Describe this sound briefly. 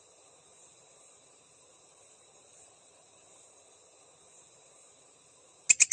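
Walang kecek katydid (green bush cricket) calling: a fast, steady train of shrill dry ticks.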